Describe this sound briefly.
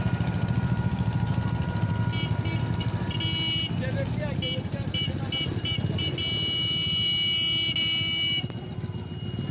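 A procession of old small motorcycles and mopeds riding past one after another, their small engines running steadily.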